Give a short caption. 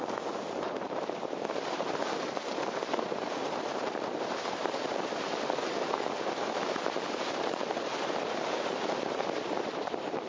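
Wind blowing across the microphone of a roof-mounted camcorder on a moving car: a steady rushing noise with fine crackling from the buffeting.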